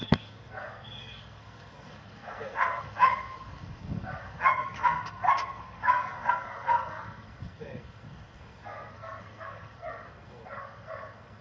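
A dog barking in runs of short, sharp barks, about two a second, loudest in the middle and fainter again near the end.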